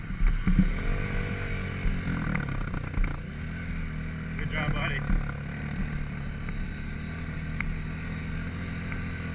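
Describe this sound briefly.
Dirt bike engine running at low speed close to the microphone, the throttle opening and closing several times so the pitch rises and falls.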